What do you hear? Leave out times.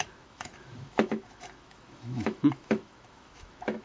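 Irregular small clicks and light knocks of hands working wiring against the metal parts inside a Singer 221 Featherweight sewing machine's underside, as the wire is pulled back up and rerouted above the gear set.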